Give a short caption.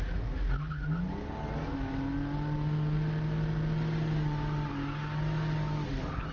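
BMW E36 325i's straight-six engine heard from inside the cabin on a drift circuit, revs rising and falling repeatedly, with two long stretches held at steady high revs, and tyres skidding.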